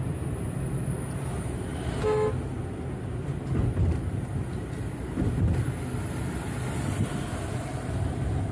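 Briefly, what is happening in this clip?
Road and engine noise inside a moving car's cabin, a steady low rumble.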